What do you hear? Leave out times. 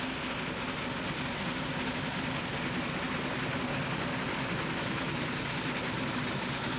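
Steam locomotive passing at speed with a steady rush and hiss of steam.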